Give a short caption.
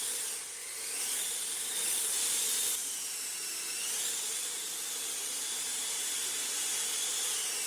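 Small radio-controlled car's electric motor whining as it drives on concrete, its pitch dipping and climbing back several times as the throttle is eased off and reapplied, over a steady hiss of the drivetrain and tyres.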